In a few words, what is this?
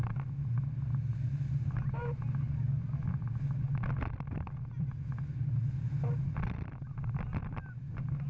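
motorboat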